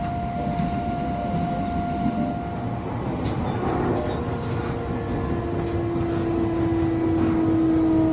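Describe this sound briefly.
JR East EV-E301 series battery-electric train running, heard inside the passenger car: a steady rumble of wheels on rail under the whine of its Mitsubishi IGBT VVVF inverter, whose tones shift in pitch now and then.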